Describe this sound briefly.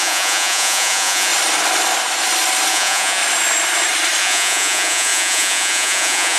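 Airbus H225M helicopter's twin turboshaft engines running and its main rotor spinning up: a steady, loud rush of noise with a high turbine whine that slowly rises in pitch.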